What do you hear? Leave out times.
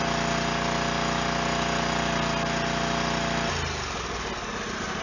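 John Deere LX178 garden tractor's liquid-cooled Kawasaki engine running on its freshly rebuilt carburetor.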